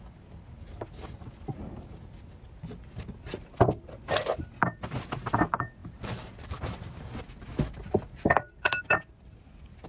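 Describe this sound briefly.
Scattered clicks, taps and clinks of food and dishes being handled at a glass mixing bowl on a wooden table.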